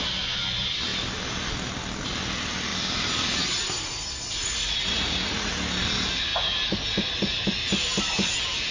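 Angle grinder cutting through the car body's sheet-metal pinch weld: a steady high whine that briefly drops away in the middle. In the last few seconds a run of short low knocks comes about four a second.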